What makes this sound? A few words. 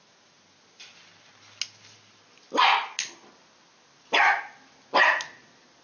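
dog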